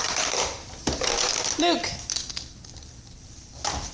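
Clusters of short plastic clicks and rattles as a toddler handles and pushes a plastic ride-on toy across a hardwood floor. A woman calls 'Luke!' once, about two seconds in.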